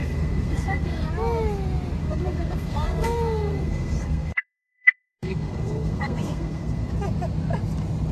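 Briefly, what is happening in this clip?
Airliner cabin noise.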